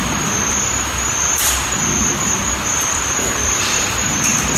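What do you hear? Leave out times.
High-pitched, cricket-like insect trill that keeps going in short repeated pulses, over a low steady hum and hiss, with a few faint clicks.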